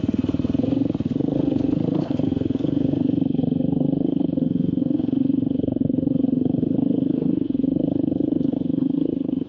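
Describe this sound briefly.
Dirt bike engine running steadily under throttle while riding a trail.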